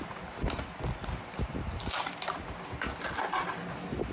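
Cardboard toy packaging being handled and pulled apart: irregular rustling, scraping and tapping, with a few louder crackles about two seconds and three and a half seconds in.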